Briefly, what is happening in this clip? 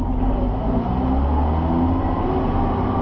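John Deere 7600 tractor's diesel engine running steadily under load, heard from inside the cab while it powers a Rhino 4155 batwing rotary mower chopping corn stalks.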